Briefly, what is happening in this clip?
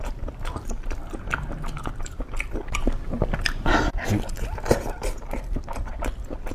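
Close-miked eating sounds of a person biting and chewing braised pig trotter skin: a steady run of short smacks and clicks from the mouth.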